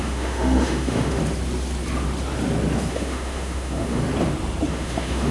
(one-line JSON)
{"title": "What do cows dream of? (Mühlviertel, Austria) - What do cows dream of? (schuettelgrat)", "date": "2004-07-18 00:20:00", "description": "Schlafende Kühe im Stall; Night on a farm.", "latitude": "48.57", "longitude": "14.55", "altitude": "766", "timezone": "Europe/Vienna"}